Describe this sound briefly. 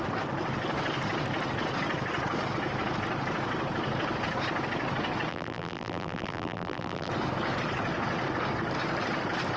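Two British Rail Class 25 diesel locomotives' Sulzer six-cylinder engines running steadily at low power, holding an even note with no rise or fall.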